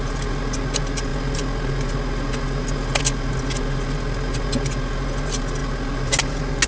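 Metal kitchen tongs clicking and clinking against each other and the frying pan while shrimp are placed on a paella, with scattered light clicks and then a few sharp, loud clacks near the end.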